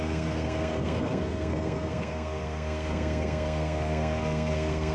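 Outboard motor of a small boat running steadily under way, a constant hum with rushing wind and water noise. There is a brief thump about half a second in.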